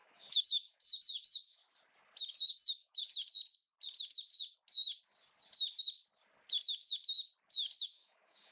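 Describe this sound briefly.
A caged white-eye singing.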